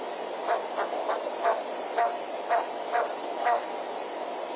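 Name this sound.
frogs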